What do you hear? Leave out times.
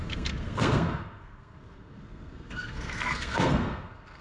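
Gunshots echoing in an indoor shooting range.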